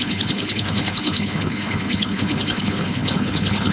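Myford lathe running under power feed, its chuck-held cutter milling out a hole in a tow-hitch bracket on the Mini Mill attachment: a steady motor hum with a rapid, even ticking from the cut and the drive.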